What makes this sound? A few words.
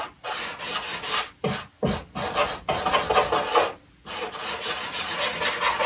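blending stump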